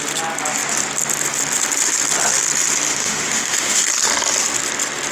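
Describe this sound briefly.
Clear plastic wrapping crinkling and crackling as it is peeled and torn off a DVD case by hand, with scattered small clicks of the case being handled.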